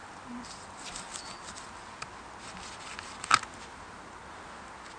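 A pine root being drawn through a slit cut in a piece of punky dead wood, with soft scraping and crackling and one sharp crack about three and a half seconds in. The pull strips and softens the root into pliable cordage.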